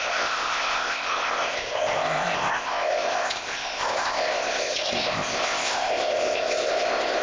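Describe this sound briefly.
A stream of water from a hose splashing steadily onto a plastic colander of freshwater pond snails, while a hand rubs and stirs the shells through the water to wash them.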